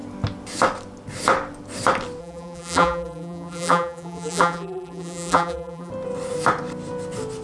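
Ceramic knife slicing a cucumber into thin diagonal slices on a wooden cutting board: about nine separate cuts, each ending in a sharp knock of the blade on the board, roughly one every 0.7 seconds.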